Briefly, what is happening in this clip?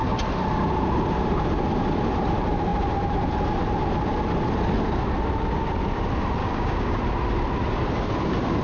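Racing kart engine running at high revs, its pitch climbing and dipping as the kart brakes and accelerates through the lap.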